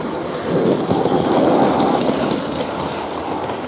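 OO gauge model steam locomotive and its vans running past close by, the motor's hum and the wheels on the rails growing louder to a peak about one and a half seconds in and then easing off, with light clicks of wheels over the track.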